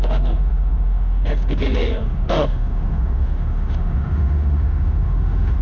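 Heavy low rumble on a handheld camera's microphone as it is carried along a city street with traffic, with short bits of a man's voice about half a second and about two seconds in.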